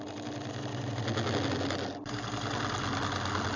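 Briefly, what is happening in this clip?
Wood lathe running slowly with a large oak platter blank while a hand-held turning tool cuts a dovetail recess into its face: a steady motor hum under a rough cutting rasp. The rasp swells and eases as the tool is pressed in and drawn back, and it stops briefly a few times when the tool lifts off.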